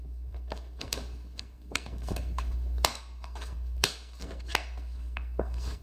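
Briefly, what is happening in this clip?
Hard plastic clicks and knocks as a laptop's bottom access cover is handled and snapped into place.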